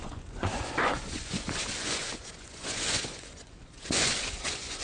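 A plastic bag crinkling and rustling as caught fish are picked up off the ice and put into it, with crunching steps on the ice. A sharp knock a little after four seconds in is the loudest sound.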